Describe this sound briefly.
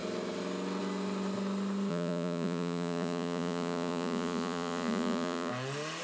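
Alfa Romeo 4C's 1750 TBI turbocharged four-cylinder engine heard at its exhaust tips. It runs at a fast idle.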